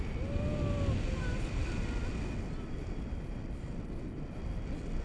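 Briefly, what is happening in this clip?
Wind rushing over the microphone of a pole-mounted action camera on a tandem paraglider in flight, a steady low rumble.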